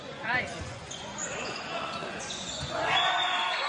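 Indoor volleyball rally echoing in a large gym: ball contacts and a sneaker squeak on the court floor, with players' voices that swell into louder shouting about three seconds in.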